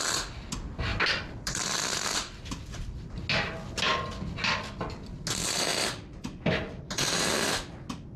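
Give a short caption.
MIG welding gun laying a series of short tack welds on the steel bottom plate of a skid steer sweeper bucket.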